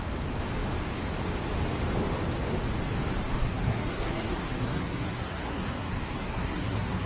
Soundscapes > Nature
250503 160319 FR Thunderstorm over suburbs
Spring thunderstorm passing over the suburbs. I made this recording from my balcony, located in Nanterre (suburbs of Paris, France) during a relatively hot afternoon of may 2025. One can here rain (quite heavy at times) falling on the leaves of the trees, on the concrete of the street, and on the metallic fence of the balcony, while a massive thunder storm was passing over the suburbs on the east of my position, with thunder rolling almost continuously. From time to time, one can also hear some vehicles passing by in the wet street. At the end of the file, the rain stops gradually, and the storm fades away. Recorded in May 2025 with a Zoom H5studio (built-in XY microphones). Fade in/out applied in Audacity.
street, town, thunder, rainstorm, weather, raining, field-recording, lightning, city, Nanterre, France, wet, thunderbolt, thunder-roll, atmosphere, vehicles, thunderclap, suburb, ambience, rainy, suburban, thunder-strike, rain, thunderstorm, soundscape